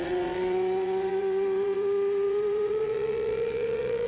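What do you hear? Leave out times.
Onboard sound of a 600cc sportbike engine at full race pace, its pitch climbing through the revs and stepping down at gear changes.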